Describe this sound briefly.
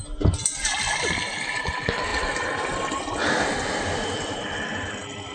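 Water from a Topsflo TD5 DC brewing pump pouring through a stainless tube into a one-gallon glass jug.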